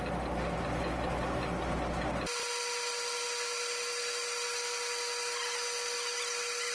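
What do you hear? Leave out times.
Milling machine running off a phase converter, a steady machine hum, while the first tooth of a 19-tooth gear is cut.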